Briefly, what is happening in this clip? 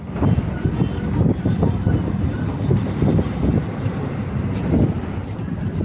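Inside a moving city bus: steady engine and road rumble, with frequent knocks and rattles from the bodywork and fittings as it rolls along.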